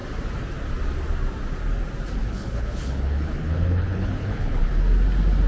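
Street sound dominated by the low, steady rumble of a motor vehicle engine close by, growing louder near the end.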